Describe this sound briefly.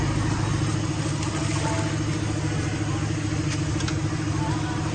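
Street noise dominated by a steady engine hum.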